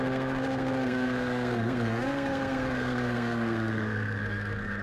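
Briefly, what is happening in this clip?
Pit bike's single-cylinder engine at high revs, heard from on the bike. Its pitch sinks as it slows for corners and climbs again under throttle.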